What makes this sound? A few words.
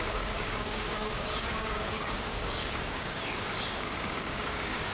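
bee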